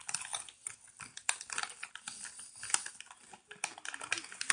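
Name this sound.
chewing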